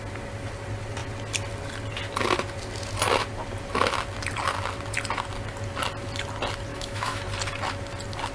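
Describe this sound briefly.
Close-miked crunching and chewing of crisp chips dipped in cheese sauce.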